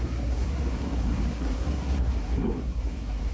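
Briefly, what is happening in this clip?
Rhaetian Railway Bernina Express train running on its narrow-gauge track, heard from aboard: a steady low rumble of wheels and carriage with a few sharp clicks.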